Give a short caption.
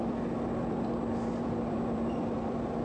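Steady noise of a glassblowing hot shop's gas-fired glory hole and exhaust ventilation running, with a constant low hum.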